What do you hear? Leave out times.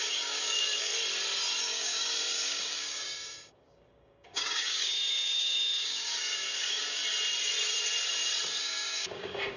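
Wooden boards and a plywood table saw sled being handled, with scattered knocks and sliding.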